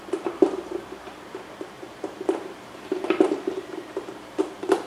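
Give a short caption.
Scattered soft taps and light knocks in irregular clusters as hands press a sponge cake layer down onto a plate around its edges, over a faint steady hum.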